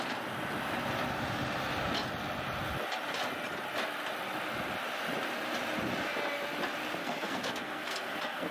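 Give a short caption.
Caterpillar 312C hydraulic excavator's diesel engine running steadily under load while it digs, with frequent sharp metallic clanks and knocks from the bucket, arm linkage and tracks.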